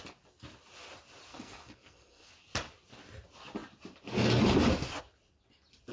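Cloth being handled and spread on the ground, rustling softly, with a sharp click about two and a half seconds in and a louder rustling rush about four seconds in that lasts under a second.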